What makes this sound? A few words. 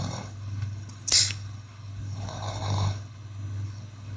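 nail clippers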